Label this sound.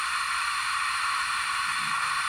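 model locomotive sound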